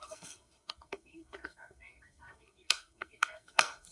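Red plastic phone case clicking and snapping as fingers pry it off the phone: a run of light clicks, with a few sharp snaps in the last second or so.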